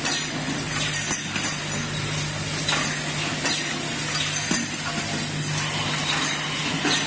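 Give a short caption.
Automatic assembly machine running: a steady machine hum under a constant noise, with many irregular sharp metallic clicks and clinks from its moving parts.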